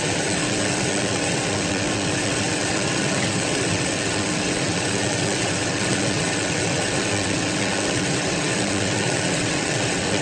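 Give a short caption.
Steady machine drone with a constant low hum from a parked Fokker 100 jet airliner at the stand, holding level without a break.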